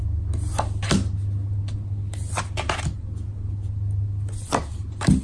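Tarot cards being dealt from the deck and laid down on a wooden tabletop: a handful of sharp taps and slaps of card on wood, the loudest a little before the end, over a steady low hum.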